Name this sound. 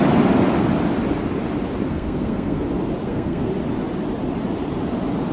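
ocean waves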